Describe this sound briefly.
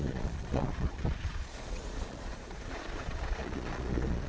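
Wind rushing over a GoPro action camera's microphone while skiing downhill, with skis hissing and scraping over groomed snow.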